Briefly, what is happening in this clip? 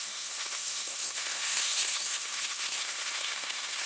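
Steady hiss of road and wind noise from a moving vehicle.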